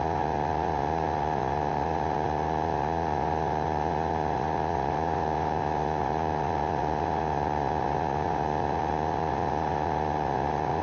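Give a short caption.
Steady, fairly quiet hum of a light aircraft in flight, heard through the cockpit headset intercom feed rather than the open cabin: a low drone with a few constant tones, unchanging throughout.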